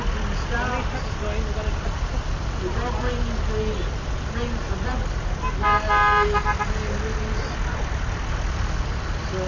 Red Way, York, UK - Farndale Show ... vintage tractor display ...
Farndale Show ... vintage tractor display ... lavalier mics clipped to baseball cap ... all sorts of everything ...